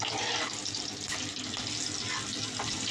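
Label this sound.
frying oil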